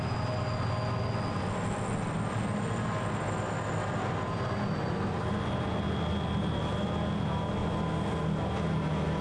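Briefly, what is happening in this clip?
John Deere 6950 self-propelled forage harvester and a New Holland tractor running together while chopping grass for silage: a loud, steady machinery drone.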